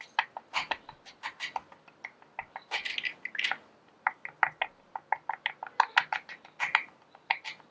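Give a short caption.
Light, irregular clicking and ticking of salt grains as a Bug-A-Salt SHRED-ER cartridge is filled with salt by hand, with short pauses between runs of clicks.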